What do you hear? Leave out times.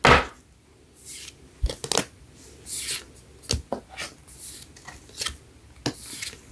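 Pokémon trading cards being handled and sorted: scattered sharp snaps and taps as cards are flicked through and laid down on a playmat, with short bouts of card rustling.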